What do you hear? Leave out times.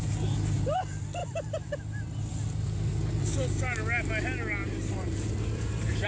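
Off-road truck's engine running steadily at idle, a constant low hum, while the truck sits stuck against a tree.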